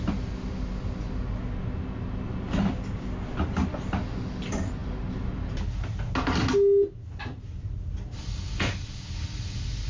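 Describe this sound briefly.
Inside the cab of an NS electric train: a steady low rumble and hum with scattered clicks and clunks.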